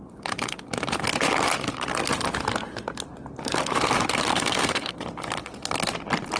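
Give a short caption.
Crinkling and rustling of a foil snack bag of Twisties corn cheese puffs being handled and torn open, in irregular bursts.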